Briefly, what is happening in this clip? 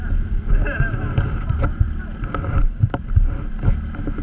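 Motorcycle engine running under a loud, uneven low rumble of wind and handling noise on a helmet-mounted camera microphone, with a few sharp knocks.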